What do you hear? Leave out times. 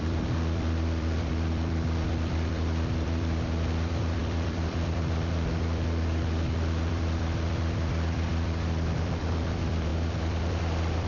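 Cessna 172's piston engine and propeller in steady flight: a constant low drone with steady overtones, over a wash of wind noise.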